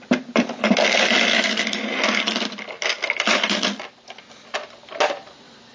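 Toy piggy bank rumbling: a buzzing rattle for about three seconds, with a string of sharp clicks and knocks around it and one loud click near the end.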